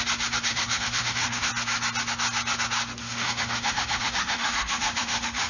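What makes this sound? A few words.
scrubbing brush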